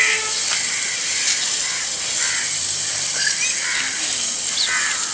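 Water sloshing in a plastic bucket as pieces of rohu fish are rinsed by hand, with crows cawing now and then.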